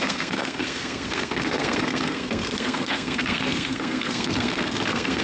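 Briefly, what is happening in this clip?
Mountain bike riding down a rocky, sandy dirt trail: a continuous crackling rush of tyres on loose ground, full of small knocks and rattles, with a steady low hum underneath.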